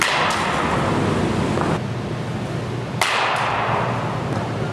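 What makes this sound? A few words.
softball bat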